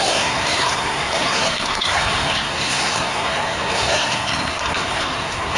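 Pool water trickling and lapping, with small splashes, as a flat-coated retriever swims. A woman's voice starts right at the end.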